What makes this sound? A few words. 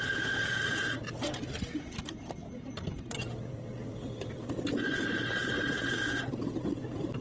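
electric machine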